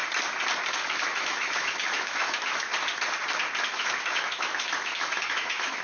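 An audience applauding, many hands clapping together at a steady level, cutting off suddenly near the end.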